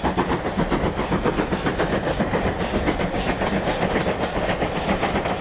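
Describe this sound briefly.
Steam locomotive hauling a train of coaches approaching and passing.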